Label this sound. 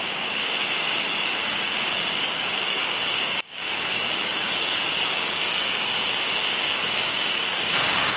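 gas stove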